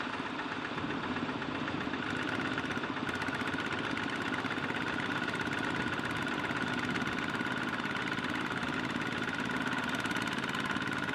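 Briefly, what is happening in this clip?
Single-cylinder Kubota ZT140 diesel engine of a two-wheel walking tractor running steadily under load as it hauls a trailer of rice sacks through sticky mud.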